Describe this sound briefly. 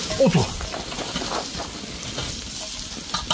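Pieces of seafood sizzling in a frying pan held over an open charcoal fire, stirred with metal tongs that click against the pan now and then.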